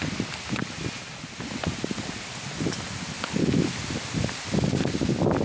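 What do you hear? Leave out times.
Wind and rustling noise on a handheld phone's microphone: a steady hiss with irregular low rumbling gusts.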